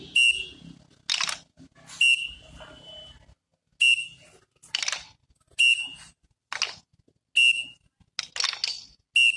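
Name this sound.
dumbbells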